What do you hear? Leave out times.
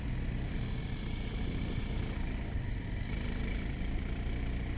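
Honda Rancher ATV's single-cylinder engine running steadily under load as it climbs a loose rocky trail, heard from the rider's seat.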